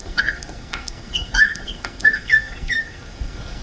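Marker squeaking on a glass light board as a word is written: a quick run of short high squeaks with small ticks between, stopping about three seconds in.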